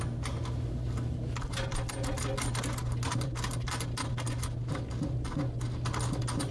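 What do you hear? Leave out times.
Rapid, irregular clicking and light rattling of a faucet retainer nut being spun by hand up the threaded shank, which is coated with plumber's grease, over a steady low hum.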